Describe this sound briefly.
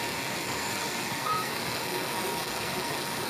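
Tevo 3D printer printing: a steady whirr of its cooling fans and motors.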